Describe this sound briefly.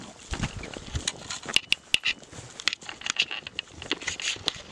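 Footsteps crunching on a dirt path strewn with twigs and dry debris, with leaves and branches brushing past: a run of irregular crunches and snaps.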